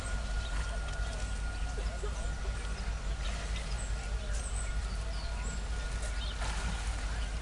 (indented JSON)
{
  "title": "berlin, paul linke ufer - ambience at the Landwehrkanal",
  "date": "2014-10-19 13:00:00",
  "description": "a warm Sunday early afternoon at the Landwehkanal, many people are out on the streets and in parks. at the other side of the canal is a flee market, the drone of a generator, a higher pitched sound of unclear origin, the murmur of many voices, bird's activity in the foreground.\n(SD702, DPA4060)",
  "latitude": "52.49",
  "longitude": "13.43",
  "altitude": "35",
  "timezone": "Europe/Berlin"
}